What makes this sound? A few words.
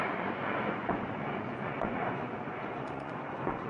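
jet cannon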